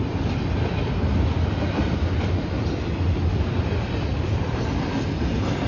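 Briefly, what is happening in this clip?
Double-stack intermodal freight train passing steadily over a grade crossing: the loud, continuous running noise of its loaded container well cars rolling by, heaviest in the low end.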